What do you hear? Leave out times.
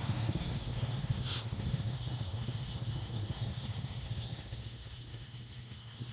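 Loud, steady high-pitched insect chorus that shifts slightly in pitch a few times, over a low steady hum.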